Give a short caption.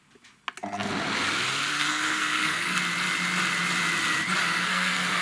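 Bosch high-speed blender: two button clicks.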